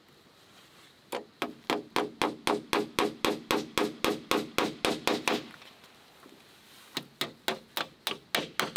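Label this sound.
hammer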